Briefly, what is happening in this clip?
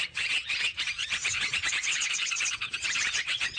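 Yellow-vented bulbuls (terucukan) calling and chattering loudly in a dense, unbroken stream of rapid notes, with no pauses.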